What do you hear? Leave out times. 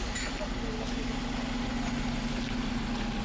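Street traffic.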